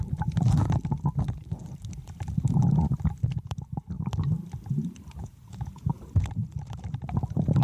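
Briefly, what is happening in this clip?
Underwater sound from a submerged camera: muffled low rumbling and gurgling of water moving around it as a snorkeler swims, swelling and fading unevenly, with many small sharp clicks scattered through it.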